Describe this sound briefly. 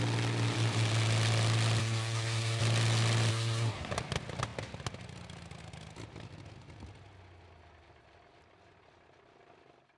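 Rolls-Royce Merlin 22 V12 aero engine with propeller running on a test-stand trailer.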